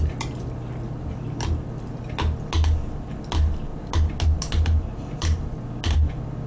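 Chopsticks clicking and tapping against the bowls as cold buckwheat noodles are stirred and loosened: irregular sharp clicks, some with a dull knock.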